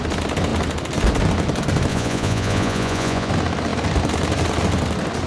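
Popcorn kernels popping rapidly in a frying pan under a glass lid, a dense, continuous rattle of pops.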